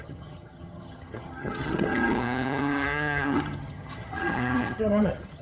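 Holstein-Friesian cattle mooing: one long call of about two seconds, starting about one and a half seconds in and dropping in pitch as it ends.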